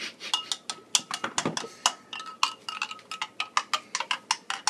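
Metal spoon clinking quickly against a glass, about five strikes a second, each with a short ring, as it stirs a drink.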